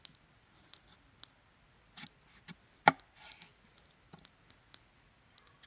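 Kitchen knife slicing a peeled raw potato on a wooden cutting board: scattered sharp cuts and taps of the blade, the loudest about three seconds in.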